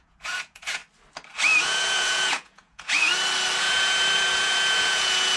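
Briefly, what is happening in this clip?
Cordless drill with a small wire brush cleaning carbon out of a diesel injector body.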